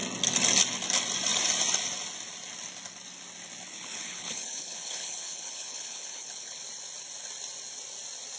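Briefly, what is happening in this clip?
Upright vacuum cleaner running over bath salt and rice on carpet.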